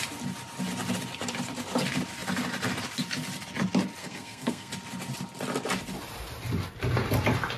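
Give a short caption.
A soapy sponge scrubbing a glass gas hob and a cloth wiping around it, making quick, irregular rubbing strokes.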